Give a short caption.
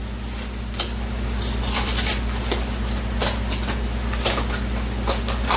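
Scattered small clicks and rustles of kitchen items being handled at the stovetop, over a steady low hum.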